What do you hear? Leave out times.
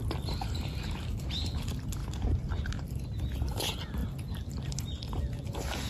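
Two cats eating wet food and dry kibble from bowls: soft chewing and crunching with scattered small clicks, over a low steady rumble.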